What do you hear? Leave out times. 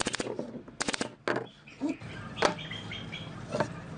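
Brad nailer firing brads into the mitred corners of a pine frame.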